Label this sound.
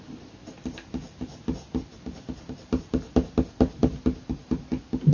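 colored pencil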